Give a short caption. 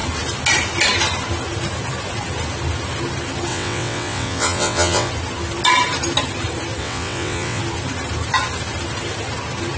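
Masala gravy sizzling steadily in a steel kadai on an induction cooktop, over a faint steady hum.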